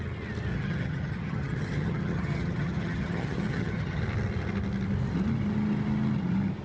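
Monster truck engine running loud and steady, its pitch rising and holding higher about five seconds in before the level drops about six and a half seconds in. At the very start a child lets out a short, high excited squeal.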